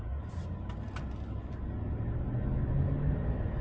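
Cabin sound of a Chevy Silverado 1500's 5.3-litre V8 and tyres as the truck pulls away from a stop and picks up speed, a low rumble that grows steadily louder. A few sharp clicks sound in the first second or so.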